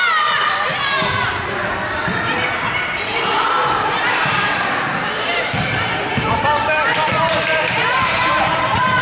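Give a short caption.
Live basketball game in a large gym: a ball bouncing on a hardwood court, running feet and girls' and coaches' voices shouting, echoing in the hall.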